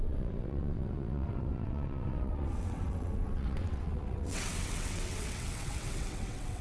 Powerdown (Big Machine)
My goal with learning sound is creating immersive soundscapes and imaginative moments. I want to create fantastic art, and I can’t reach the peak of my imagination without help. Big thanks to this community!
Also, go check out the profiles of the creators who made and recorded the elements of this sound:
Engine, engine-fail, Powerdown, Reactor, Ship, Spaceship